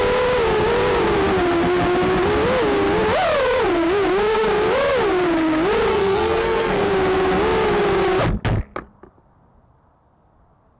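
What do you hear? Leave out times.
FPV quadcopter's brushless motors and propellers whining, heard through the onboard camera.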